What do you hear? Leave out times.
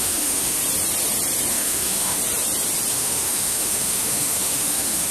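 Steady rush of a waterfall pouring over rocks into a pool, unchanging throughout, with faint voices of people under it.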